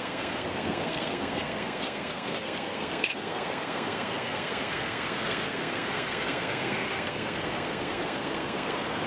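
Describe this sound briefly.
Steady wash of ocean surf, with runs of quick scratchy clicks from a knife scraping the scales off a bream.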